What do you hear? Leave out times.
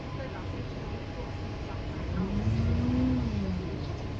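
Alexander Dennis Enviro400 MMC double-decker bus heard from inside on the upper deck, its engine and road noise droning steadily.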